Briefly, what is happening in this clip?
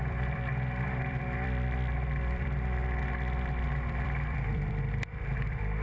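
Kawasaki SX-R 800 stand-up jet ski's two-stroke twin engine running hard over the rush of water.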